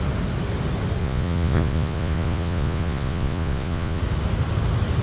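Steady low rumbling background noise with no speech, and one faint click about one and a half seconds in.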